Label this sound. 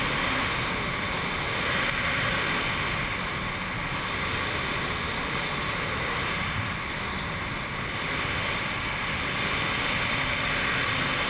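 wind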